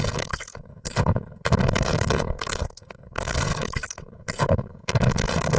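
Harsh noise in choppy blocks that start and stop abruptly, each lasting about half a second to a second with brief gaps between, over a faint steady hum.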